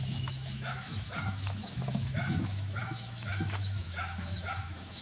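Short animal calls repeating about twice a second, over a low droning tone that shifts pitch every second or so.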